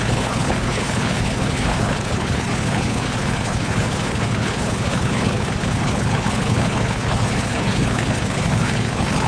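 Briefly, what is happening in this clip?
Stinson L-1's nine-cylinder Lycoming R-680 radial engine running with the propeller turning.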